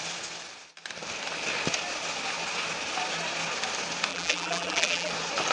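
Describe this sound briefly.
Steady background hiss with a faint low hum.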